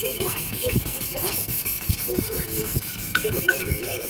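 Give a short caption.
A strip of abrasive cloth pulled rapidly back and forth around a wooden table tennis racket handle, shoe-shine style, giving fast rasping strokes with short squeaks.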